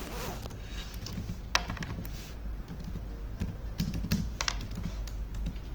Sound effects > Other mechanisms, engines, machines
20250515 1807 keyboard phone microphone
atmophere, field, recording